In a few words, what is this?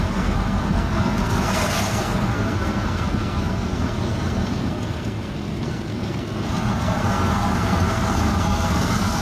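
car wash jets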